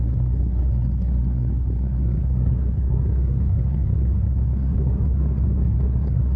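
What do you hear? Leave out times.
Side-by-side UTV's engine and drivetrain running steadily at cruising speed, with tyre noise on pavement: an even low rumble, heard from inside the cab.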